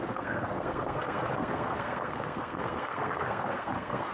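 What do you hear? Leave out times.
Wind buffeting the phone's microphone on a moving motorbike, a steady rushing noise over the running noise of the ride, with a few stronger gusts.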